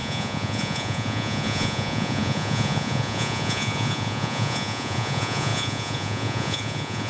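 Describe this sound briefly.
Bottle case-packing machine running, its conveyors and packing mechanisms giving a steady mechanical hum and rattle.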